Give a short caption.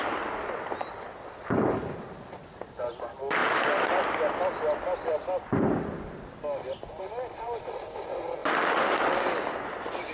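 Seven heavy blasts of explosions and heavy weapons fire.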